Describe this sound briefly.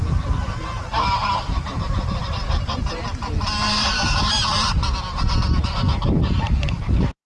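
A flock of domestic geese honking on the water.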